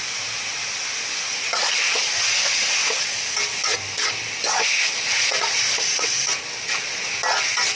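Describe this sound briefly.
Minced pork sizzling in a metal wok with a steady hiss while a metal spatula stirs it.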